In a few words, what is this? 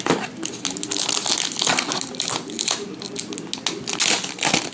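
plastic wrapper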